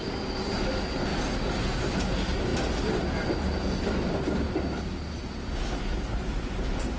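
PCC tram no. 2000, built 1960, running on its rails: a steady low rumble with scattered clicks and knocks from wheels and track. It eases off briefly about halfway through, then picks up again.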